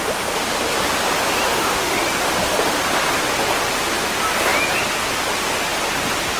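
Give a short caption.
Rainforest ambience: a steady rushing hiss with coquí frogs calling.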